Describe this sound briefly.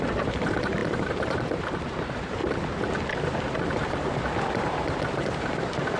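Riding noise of a bicycle heard through an action camera: wind rushing over the microphone with constant crackling rattle.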